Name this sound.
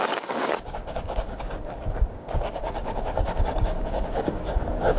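butane torch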